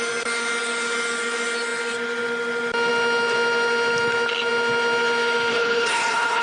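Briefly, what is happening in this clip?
Woodworking machines cutting wood, with a steady motor whine throughout.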